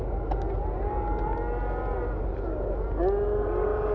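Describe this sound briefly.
Spectators cheering and shouting, many voices overlapping.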